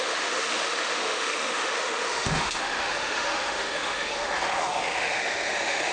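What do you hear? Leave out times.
Steady hissing as molten silver pours into dry ice.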